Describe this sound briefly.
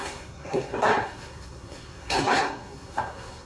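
Metal clanking and knocking of hand tools and parts being handled.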